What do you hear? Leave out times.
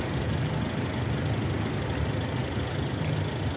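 Steady low rumble of street traffic, with a few faint knocks of a cleaver on a wooden chopping board.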